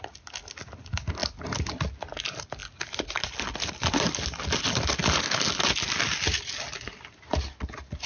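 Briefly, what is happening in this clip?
Packaging of a Pokémon booster box being torn and crinkled as the box is unwrapped and opened.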